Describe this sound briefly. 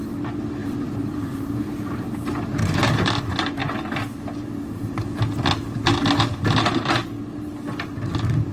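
JCB backhoe loader's diesel engine running steadily under load while its rear bucket scrapes into and breaks a hard rock bank.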